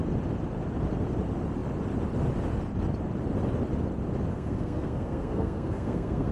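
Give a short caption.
Steady low rumble of a car driving along a street, a mix of road and wind noise.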